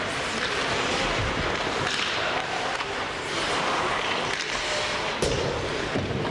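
Ice hockey play in an indoor rink: skates scraping and carving the ice with scattered clacks of sticks and puck, and one sharp clack about five and a half seconds in.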